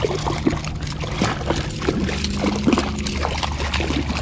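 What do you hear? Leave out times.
Water splashing and sloshing as a hooked small barracuda thrashes at the surface beside a kayak, over a steady low hum and many small clicks.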